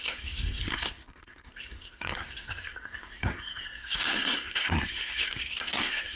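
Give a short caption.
Young coconut palm fronds rustling and crackling as a hand handles them, with several sharp clicks.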